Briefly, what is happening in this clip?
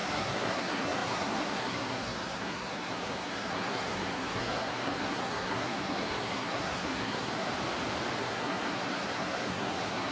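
Mountain river rapids rushing over boulders: a steady, even rush of whitewater.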